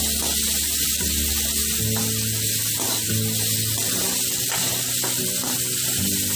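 Diced potatoes with fennel seeds sizzling in hot oil in a steel kadai, stirred with a metal spatula that scrapes and clicks against the pan now and then. The sizzle cuts off suddenly shortly before the end.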